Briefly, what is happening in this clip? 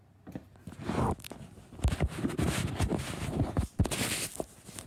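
Makita electric drill boring a small hole into an aluminium motorcycle carburettor body clamped in a vise, for an idle-bypass nipple.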